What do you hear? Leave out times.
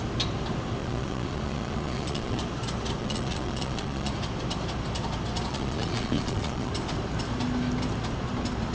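Vehicle engines idling in a steady low rumble.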